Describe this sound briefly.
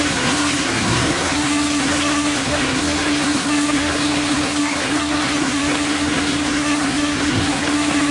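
Small rock waterfall: water trickling and splashing down over stones in a steady rush, with a steady hum underneath.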